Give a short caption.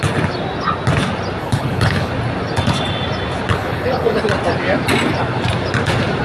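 Basketballs bouncing on a hard court, many sharp bounces at irregular intervals, with people talking in the background.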